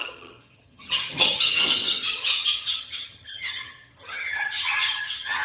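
Parrots screeching in rapid, repeated calls, breaking off briefly about half a second in and again about three and a half seconds in.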